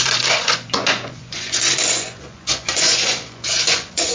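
Grey injection-moulded plastic model-kit sprues being handled and laid on a table, with light plastic clattering and rustling in several short bursts.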